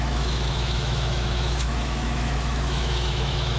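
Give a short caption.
MTZ-82 Belarus tractor's four-cylinder diesel engine running steadily, heard from inside the cab.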